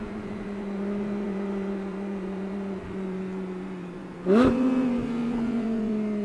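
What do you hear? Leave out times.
Audi R8's stock-exhaust 5.2-litre V10 off the throttle with its note slowly falling as the car slows.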